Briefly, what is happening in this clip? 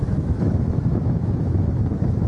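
Strong wind buffeting the microphone as a loud, steady low rumble.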